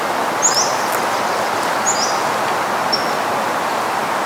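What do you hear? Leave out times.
Forest ambience: a steady rush of background noise.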